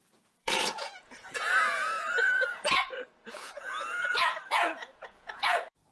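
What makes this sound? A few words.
dog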